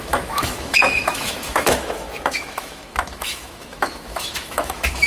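Table tennis rally: a plastic ball struck back and forth by rubber-covered bats and bouncing on the table, giving a quick irregular series of sharp clicks, the loudest about two seconds in. Two brief high squeaks of shoes on the court floor come about one second and five seconds in.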